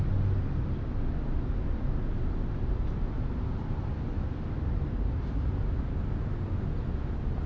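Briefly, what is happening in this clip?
Wind buffeting the microphone: a steady, flickering low rumble with no other sound standing out.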